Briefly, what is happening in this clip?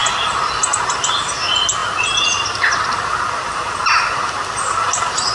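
Small birds chirping and calling, played from a woodland nature video through a tablet's speaker: faint, scattered short high chirps and trills over a steady hiss.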